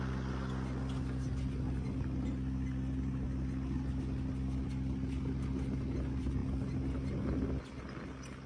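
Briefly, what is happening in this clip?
Dune buggy engine running at a steady, unchanging pitch under way.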